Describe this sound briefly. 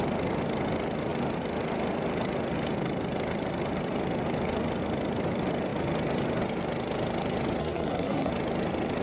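A boat's engine running steadily under way, a low hum under the noise of water and wind.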